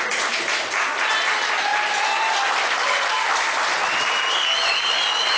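Crowd applauding steadily, with high-pitched cheering calls rising over the clapping in the second half.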